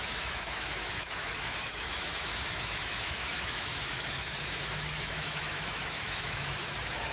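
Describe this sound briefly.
Steady even hiss of background noise with short high bird chirps now and then.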